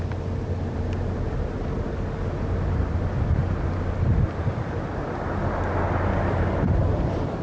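Gusts of wind on the microphone over a steady low hum.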